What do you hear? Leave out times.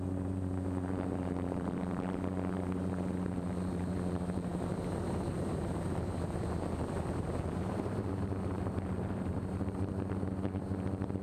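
Multirotor drone's electric motors and propellers whirring in flight, heard from a camera mounted on the drone itself.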